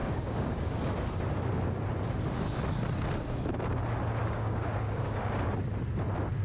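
Sport motorcycle riding along at a steady pace: heavy wind noise on the camera's microphone over a steady low engine note.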